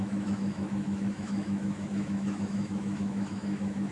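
Steady low hum with a faint high tick about once a second.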